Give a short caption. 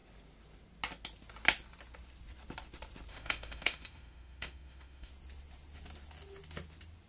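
Scattered light clicks and taps of a small screwdriver loosening the screws on a Lenovo ThinkPad X1 Carbon's plastic bottom cover, in irregular bursts.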